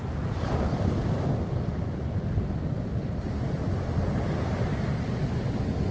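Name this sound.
ocean waves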